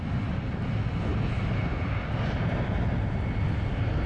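Boeing 767-400ER's two General Electric CF6-80C2 turbofans at takeoff power on the takeoff roll: a loud, steady, deep rumble of jet noise that grows slightly louder about halfway through, with a faint high whine over it.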